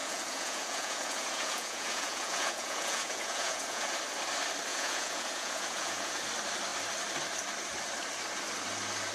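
Steady rain coming down hard on wet pavement and grass, an even hiss.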